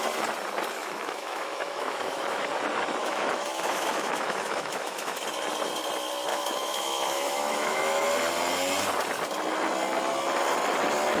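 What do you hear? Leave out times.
Vespa VBB's 150 cc two-stroke single-cylinder engine pulling away and accelerating, its pitch rising and dropping back several times through the gear changes, with wind rushing over the microphone.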